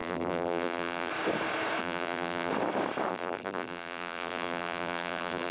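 Road tourist train driving along, heard from an open carriage: a steady engine drone under road and tyre noise.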